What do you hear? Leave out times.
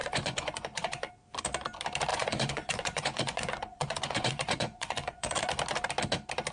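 Continuous fast touch typing on a 1993 IBM Model M buckling-spring keyboard: a dense, clicky clatter of keystrokes, stopping briefly a few times.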